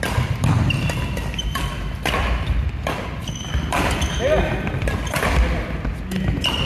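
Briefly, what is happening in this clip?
Badminton rally: sharp cracks of rackets striking the shuttlecock at irregular intervals, mixed with short high squeaks of sports shoes on a wooden sports-hall floor.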